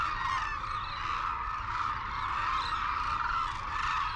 Arasaki Crane Centre ... Izumi ... calls and flight calls from white naped cranes and hooded cranes ... cold windy sunny ... Telinga ProDAT 5 to Sony minidisk ... background noise ... wheezing whistles from young birds ...